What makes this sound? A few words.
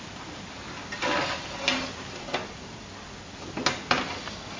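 scratching tool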